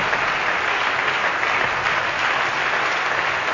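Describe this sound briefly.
Audience applauding: dense, even clapping at a steady level.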